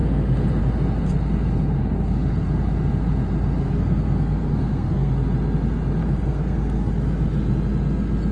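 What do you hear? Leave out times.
Kubota compact track loader's diesel engine idling steadily.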